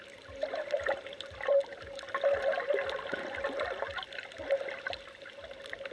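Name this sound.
water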